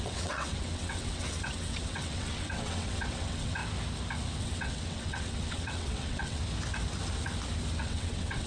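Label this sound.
ticking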